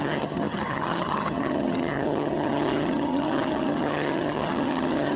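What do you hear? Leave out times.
Dirt bike engine being ridden hard, its pitch repeatedly rising as the throttle opens and falling as the rider shifts or rolls off, over steady rushing noise.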